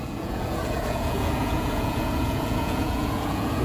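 Single-burner LPG pressure stove with its gas valve opened and the burner lit, giving a steady rushing flame noise that grows a little louder in the first second and then holds.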